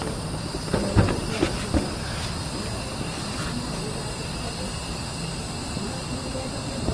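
Steady chirring of night insects, with a few sharp knocks about a second in and another near the end.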